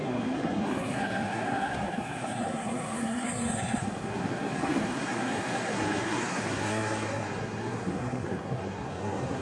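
Farm tractor driving past close by: a loud, steady noise of engine and tyres, with a whining tone over it for a few seconds near the start.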